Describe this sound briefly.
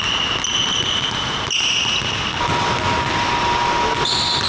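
Several basketballs being dribbled on a hardwood gym floor, a quick run of sharp bounces.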